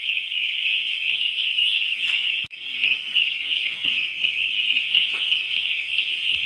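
A large flock of Indian Runner ducklings peeping all at once, a dense, continuous high-pitched chorus that breaks off for an instant about two and a half seconds in.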